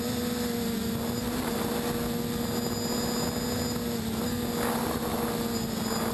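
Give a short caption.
Multicopter's electric motors and propellers humming steadily, heard from the camera mounted on the craft; the pitch dips briefly a few times as the throttle changes.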